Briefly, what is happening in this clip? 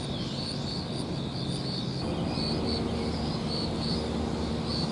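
Insects chirping in grass: a faint, steady run of quick, high, pulsed chirps that keeps repeating.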